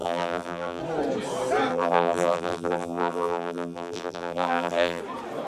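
Spectators chatting, several voices talking over one another without a break.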